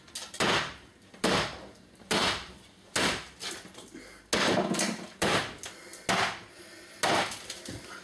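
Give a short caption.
A wooden cupboard being bashed and broken apart.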